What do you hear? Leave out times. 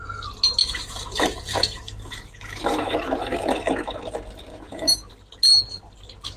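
Aluminium motorcycle footrest brackets being washed by hand in a basin of water under a running tap, with irregular splashing and sloshing.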